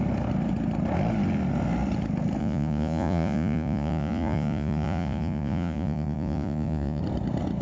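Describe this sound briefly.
Giant-scale radio-control model airplane engine running steadily at low throttle.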